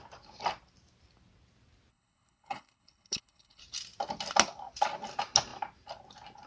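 Light clicks and handling rustle from a small plastic robot action figure being worked by hand, its joints and parts clicking as it is posed. A few clicks at the start, one lone click near the middle, then a busier run of clicks and rustling in the second half.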